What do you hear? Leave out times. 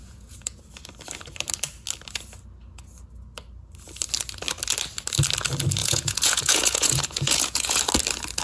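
Wrapper of a Panini Prestige football card pack crinkling and tearing open by hand. It starts as scattered crackles and grows into a long stretch of dense ripping and crinkling.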